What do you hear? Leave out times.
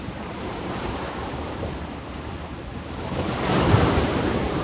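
Adriatic Sea waves washing in on the beach, rising and falling in slow surges; four waves come in.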